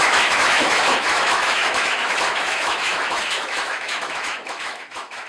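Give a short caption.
Audience applauding.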